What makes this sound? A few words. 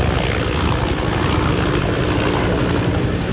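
helicopter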